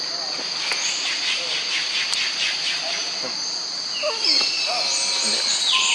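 Forest insects droning steadily at a high pitch, with a rapid pulsing chirp between about one and three seconds in. Short wavering calls rise and fall over the drone in the second half.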